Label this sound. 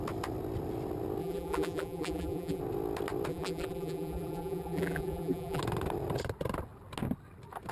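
motor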